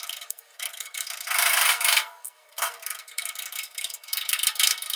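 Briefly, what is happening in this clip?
Hand scraping of hardened undercoating off the rusty sheet steel of a 1974 Ford F250 cab, in irregular rasping strokes broken by short pauses.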